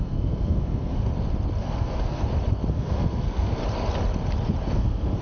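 Wind rushing over the camera's microphone while riding a bicycle at speed, a loud, steady low rumble.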